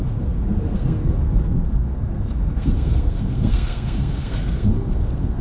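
Steady low rumble of a suburban electric train running between stations, heard from inside the carriage, with a brief hiss about three and a half seconds in.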